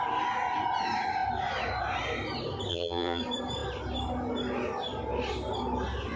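Many birds chirping and calling over one another in a busy chorus of short notes that swoop up and down in pitch. There are a couple of sharp clicks near the end.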